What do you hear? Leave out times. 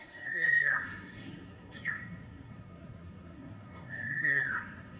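Orioles calling.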